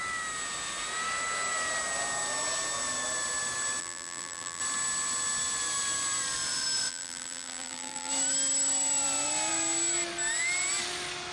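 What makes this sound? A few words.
RC airplane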